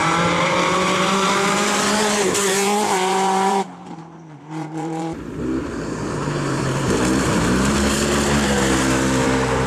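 Rally cars at full throttle on a gravel stage, engines climbing in pitch through the gears. The first cuts off abruptly about three and a half seconds in, then a second car comes through and passes.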